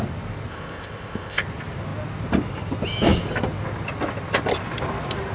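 Jeep Cherokee XJ engine idling with a steady low rumble and sharp ticks at irregular intervals, a noise the owner suspects may be lifter tick.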